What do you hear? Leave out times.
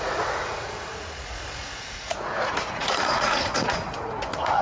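Skateboard wheels rolling on hard ground, broken by sharp clacks of the board popping and landing.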